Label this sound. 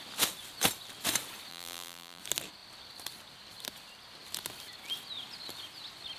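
blade cutting grass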